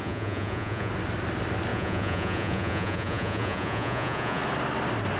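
Winnebago motorhome driving along: a steady low engine drone under rushing road and wind noise, slowly growing louder.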